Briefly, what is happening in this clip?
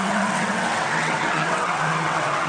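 A pack of banger-racing cars' engines running hard together around the oval, loud and steady, with wavering tyre squeal as they slide through the corners.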